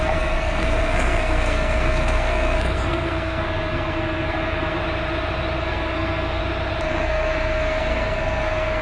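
Eight-wheeled armoured infantry vehicle's engine running steadily, a constant high whine over a low rumble, slightly quieter after about three seconds.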